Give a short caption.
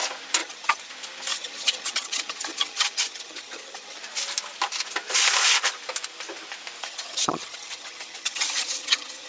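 Bottles, cans and small items clattering and knocking as they are lifted off wooden shelves and put down, in irregular clusters of sharp knocks and rattles.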